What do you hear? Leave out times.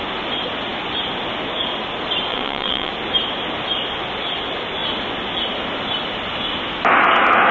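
Steady hiss from a Ring security camera's microphone.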